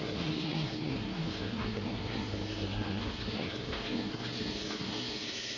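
Freight train rolling along, heard from aboard: a steady rumble of wheels on rail with a few faint clicks from the track.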